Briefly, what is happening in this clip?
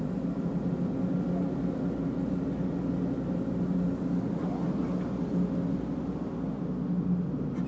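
Excavator's diesel engine running at a steady speed, heard from inside the operator's cab.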